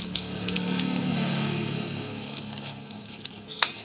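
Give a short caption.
Scissors cutting a long strip of motor slot insulation paper along a marked line: repeated crisp snips and paper rustle.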